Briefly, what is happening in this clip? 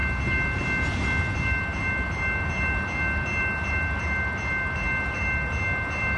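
Freight train rolling through a level crossing, with a low rumble and the crossing bell ringing steadily.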